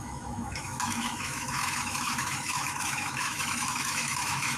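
Wire balloon whisk stirring a thin green pudding batter in a plastic bowl: a steady swishing of liquid with quick clicks of the wires against the bowl, starting about a second in.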